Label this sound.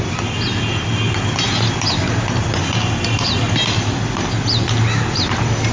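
bricks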